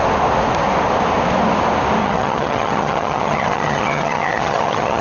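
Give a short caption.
Steady outdoor ambience of wind and rustling foliage.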